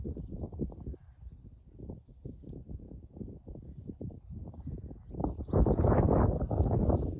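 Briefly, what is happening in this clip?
Wind buffeting the microphone.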